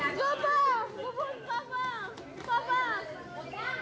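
A group of young children shouting and chattering excitedly, many high voices overlapping.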